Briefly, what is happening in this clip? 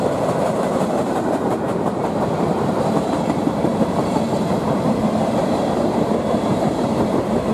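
Freight cars of a CSX manifest train, mostly tank cars with covered hoppers, rolling past at speed: a steady rumble of steel wheels on rail with rhythmic clickety-clack over the rail joints.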